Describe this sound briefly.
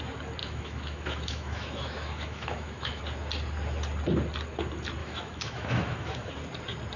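Close-miked eating sounds: mouth clicks and chewing as rice mixed with ghugni and omelette is eaten by hand, with fingers working the food on a plastic tray.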